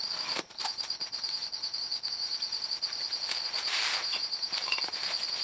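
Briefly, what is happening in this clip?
An insect chirping in a high, thin trill.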